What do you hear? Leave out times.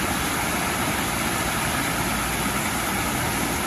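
Small garden waterfall cascading over stacked stone ledges into a pond: a steady, even rush of falling water.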